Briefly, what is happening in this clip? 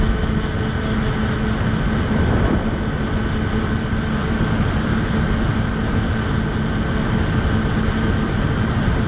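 Airflow rushing over an action camera mounted on a flying model plane, with the steady whine of the plane's propeller motor running at cruise.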